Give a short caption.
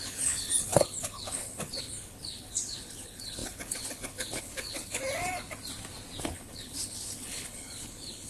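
Chickens clucking and small birds chirping throughout, with three sharp knocks from hands kneading flour dough in a stainless steel bowl.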